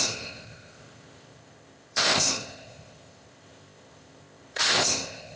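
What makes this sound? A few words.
airsoft rifle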